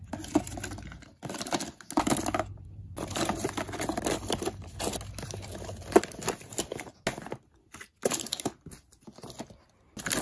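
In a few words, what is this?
blister packs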